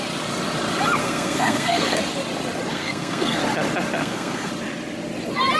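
Children shouting and calling out in short high-pitched bursts while playing in an inflatable bounce course, over a steady hum from the inflatable's air blower.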